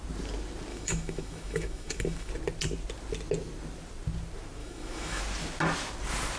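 Scattered light clicks and taps of small tools being handled on a workbench, with one sharper click a little before six seconds, inside a brief hiss.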